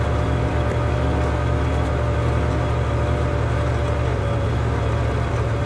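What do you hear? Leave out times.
Wood-Mizer hydraulic portable bandsaw mill's engine running at a steady speed, a constant drone.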